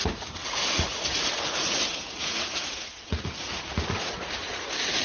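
Thin plastic wrapping rustling and crinkling as a wooden shotgun stock is drawn out of it by hand, with four short, dull knocks, two near the start and two past the middle.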